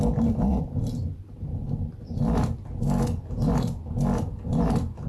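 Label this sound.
electric motor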